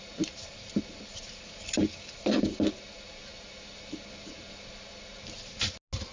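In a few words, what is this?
hand plane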